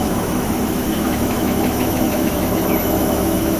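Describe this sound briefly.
Forest ambience.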